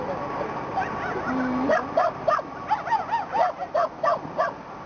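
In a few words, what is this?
dog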